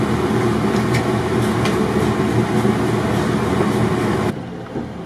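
Steady low mechanical hum on board a boat, dropping sharply in level near the end.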